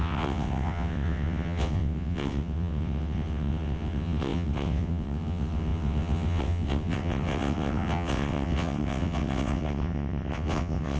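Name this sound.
fireworks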